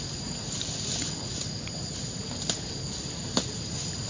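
Steady, high-pitched drone of insects such as crickets or cicadas, with a few faint soft clicks scattered through it.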